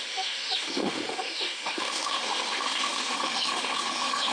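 Small birds chirping with many short, quickly falling notes throughout. About a second in comes a single sharp knock, the loudest sound; from about two seconds in, water runs steadily from an outdoor tap.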